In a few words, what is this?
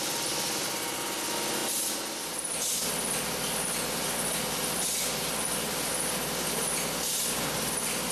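tufting machine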